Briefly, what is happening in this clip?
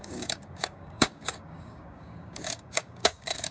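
Plastic Nerf Rebelle blaster clicking as it is handled, loaded and primed.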